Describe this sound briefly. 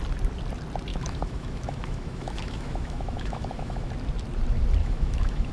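Small waves lapping and trickling among the shoreline rocks, with scattered small ticks of water, over a steady low rumble of wind on the microphone.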